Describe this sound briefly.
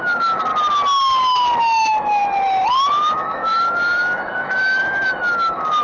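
Fire engine's siren sounding on an emergency run.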